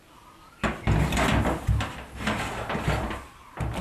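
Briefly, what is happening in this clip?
Handling noise: a small action camera and its packaging are moved about on a table.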